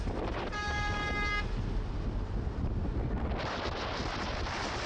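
Wind buffeting the microphone over the low road rumble of a moving car, with one short vehicle horn honk about a second in. A rushing hiss of wind grows louder in the second half.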